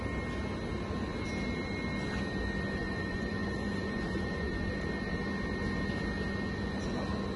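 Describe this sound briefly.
Plastic sheet extrusion line running steadily: a continuous machine hum with a low drone and thin, steady high-pitched tones, while the winder coils the extruded sheet.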